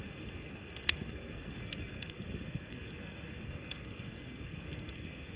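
Wood fire crackling in a small metal fire stand: scattered sharp pops and ticks, with one louder pop about half a second in, over a low steady rumble.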